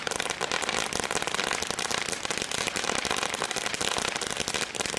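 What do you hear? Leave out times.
Ground fountain fireworks spraying sparks, with dense, continuous crackling from crackling stars.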